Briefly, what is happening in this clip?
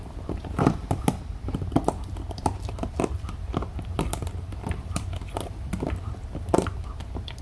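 A Patterdale terrier gnawing at a plastic peanut butter jar and its screw lid.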